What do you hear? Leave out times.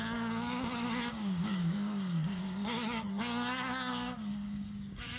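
Rally cars at full throttle, one after another: the engine note climbs and drops sharply with each gear change. The sound comes in several separate loud passes.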